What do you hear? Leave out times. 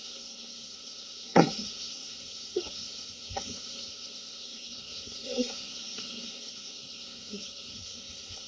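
Steady high-pitched chorus of insects, with bees buzzing around an open hive. A few short knocks and clicks of the plastic tube and alcohol-wash bottle being handled as bees are tipped in.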